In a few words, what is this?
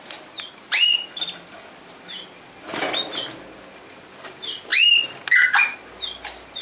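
canary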